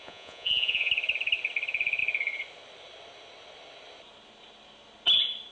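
Groundhog (woodchuck) whistling, heard through a baby monitor: a rapidly trilled whistle of about two seconds that drops slightly in pitch, then a short, sharp single whistle about four and a half seconds in.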